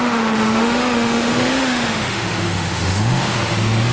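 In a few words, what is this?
truck engine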